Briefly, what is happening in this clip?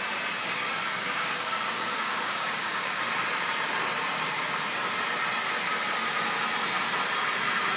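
Model railway train running past on its track: a steady whirring of the locomotive's small electric motor and the wheels of a long rake of tank wagons rolling on the rails.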